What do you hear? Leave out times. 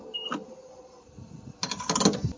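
Refuelling at a gas pump.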